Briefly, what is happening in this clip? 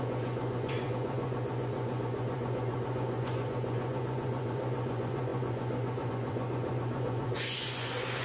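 Steady machine hum with two faint clicks.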